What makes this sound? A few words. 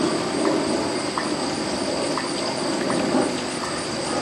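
horse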